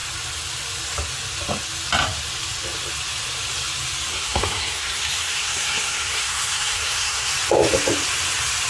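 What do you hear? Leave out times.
Minced beef sizzling in olive oil in a nonstick frying pan, the sizzle growing steadily louder. A wooden spatula scrapes and taps against the pan a few times.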